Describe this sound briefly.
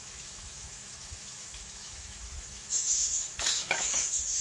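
Chopped onions sizzling in hot oil in a metal kadhai, being fried to brown, while a slotted metal spatula stirs them and scrapes against the pan.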